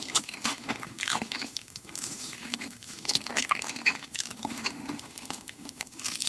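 Crunching and chewing as a sauced Korean fried chicken drumstick (yangnyeom chicken) is bitten and gnawed down toward the bone: a dense, irregular run of crisp crackles from the coating, mixed with chewing.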